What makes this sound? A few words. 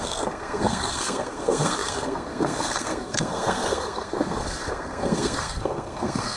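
wading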